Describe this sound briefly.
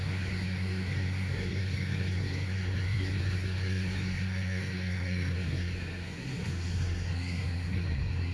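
An engine running steadily at idle, a low, even drone that holds its pitch.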